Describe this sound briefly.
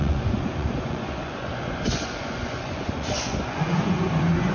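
Mack LEU garbage truck with a McNeilus rear-loader body pulling away from a stop.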